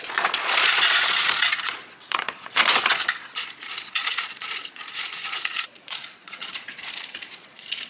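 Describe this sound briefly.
Hard frozen rice cake pieces clattering and clinking into a glass bowl.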